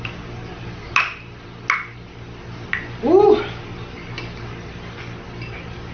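Metal spoon clinking against a glass soup bowl: two sharp, ringing clinks about three-quarters of a second apart, then a lighter one a second later. A short hummed vocal sound that rises and falls in pitch follows.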